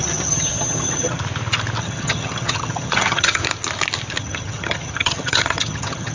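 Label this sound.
eating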